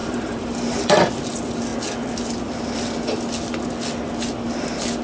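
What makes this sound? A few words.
kitchenware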